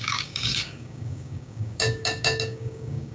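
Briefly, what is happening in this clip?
A utensil whisking milk, sugar and yeast in a glass bowl.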